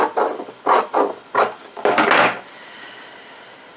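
Scissors snipping through fabric, about four short cuts over the first two and a half seconds.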